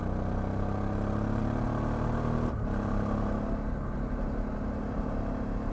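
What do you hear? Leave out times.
Suzuki V-Strom 650XT's 645 cc V-twin engine pulling under acceleration.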